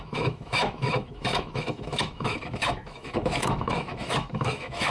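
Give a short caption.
Stanley No 5 jack plane cutting walnut by hand.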